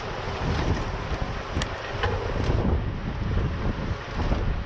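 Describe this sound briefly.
Wind buffeting the microphone of a camera on a moving bicycle riding in a pack of mountain bikers, a steady gusty rumble.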